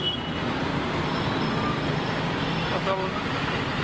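Steady road traffic noise from a busy street, with a brief high horn toot just after the start.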